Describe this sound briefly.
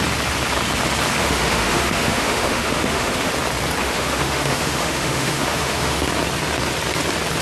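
Heavy rain falling steadily, with scattered sharp ticks of drops striking a nearby surface.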